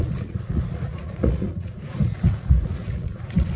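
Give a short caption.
Cardboard boxes scraping, rustling and bumping as an inner carton is worked out of an outer shipping box by hand.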